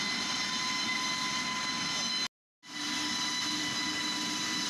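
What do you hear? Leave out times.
Helicopter running on the ground: a steady high turbine whine over a loud rushing rotor and engine noise.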